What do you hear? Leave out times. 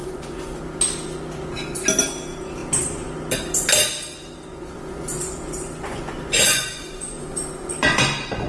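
Cutlery and dishes clinking and knocking on plates at the table.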